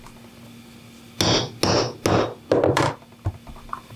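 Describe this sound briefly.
A white mallet striking a small leather punch, driving it through leather into a wooden board: sharp knocks in bursts of four or five quick blows with short pauses between, each burst punching one stitching hole.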